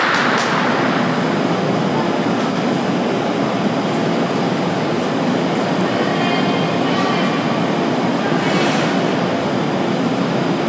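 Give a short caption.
A drawn-out cheering call from a spectator.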